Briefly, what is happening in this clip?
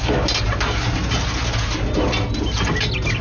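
Small plastic toy trolley being handled, with light scattered clicks and rattles as its hinged tailgate is lowered and the parts are worked by hand.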